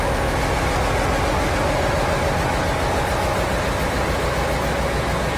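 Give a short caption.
The 14D40 two-stroke V12 diesel of a 2M62 locomotive running steadily.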